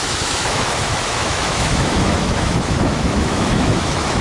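Loud, gusty wind buffeting the microphone, with small waves breaking on a sandy shore beneath it.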